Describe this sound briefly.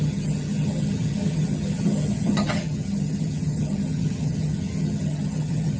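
Oil and chopped meat sizzling on a wide tantuni pan.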